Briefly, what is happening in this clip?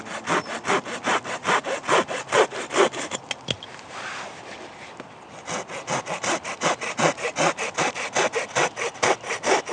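Hand saw cutting through thin sapling stems and sticks for firewood, in bouts of quick back-and-forth strokes with short pauses between cuts.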